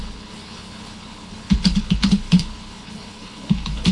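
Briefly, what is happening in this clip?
Computer keyboard being typed on in short bursts of a few keystrokes.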